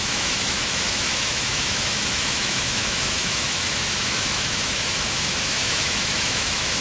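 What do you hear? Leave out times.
Wide river waterfall pouring over a rock ledge into whitewater: a steady, unbroken rush of falling water.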